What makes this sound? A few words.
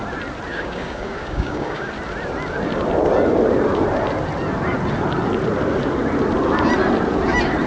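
bird flock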